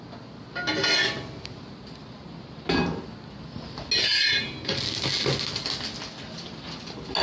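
Dishes and bowls clattering and clinking in a kitchen: a short clatter, a sharp knock, the loudest clatter about halfway through, then a run of quick clinks near the end.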